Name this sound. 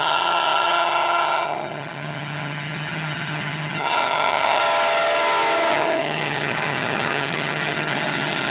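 freight train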